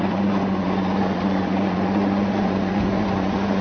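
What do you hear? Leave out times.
Maksindo MKS-350 powered noodle-cutting machine running with a loud, steady hum while its 6 mm cutter rollers slice a sheet of dough into wide noodles.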